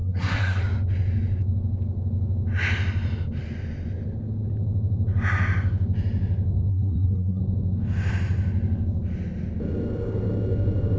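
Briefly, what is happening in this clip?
Eerie soundtrack.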